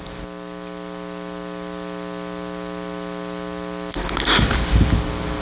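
Steady electrical mains hum from the microphone and sound system, with soft low bumps and rustling in the last couple of seconds.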